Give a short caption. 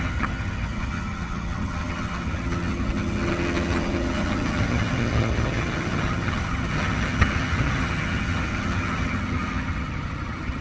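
Motorcycle engine under way downhill, its revs falling and rising again several times through the bends, with a heavy low wind rumble on the helmet-mounted microphone.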